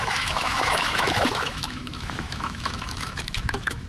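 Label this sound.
fish splash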